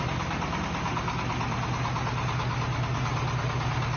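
The small gasoline engine of a portable hydraulic water-well drill rig running steadily, driving the rig's hydraulic pump.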